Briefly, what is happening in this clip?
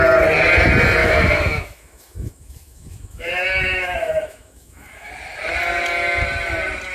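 Sheep bleating: about five long, quavering bleats in a row, with short pauses between them.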